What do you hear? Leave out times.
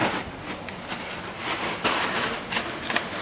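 Two dogs, an Australian kelpie and a beagle, play-wrestling on a cushion: scuffling and snuffling noises of bodies and mouths against each other and the fabric.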